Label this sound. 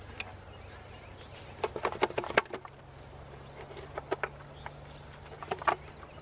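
beehive boxes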